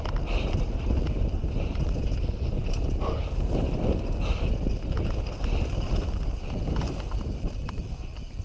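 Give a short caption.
Downhill mountain bike running fast over a dirt forest trail: a continuous rumble of wind on the microphone and tyres on dirt, with scattered clicks and knocks from the bike rattling over bumps.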